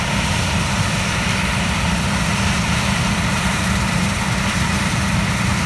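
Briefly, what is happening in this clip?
John Deere combine harvesting soybeans: a steady engine drone with machinery noise, growing slightly louder as the combine comes closer.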